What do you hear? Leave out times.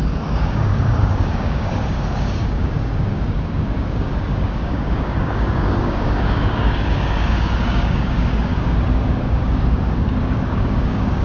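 Steady city street ambience: road traffic running past, a continuous low hum of cars with small swells as vehicles pass.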